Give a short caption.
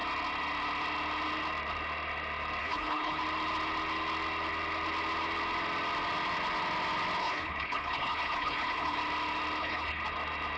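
Motorcycle engine running under way, heard through a camera mounted on the bike, its pitch rising and falling repeatedly as the rider works the throttle through the bends.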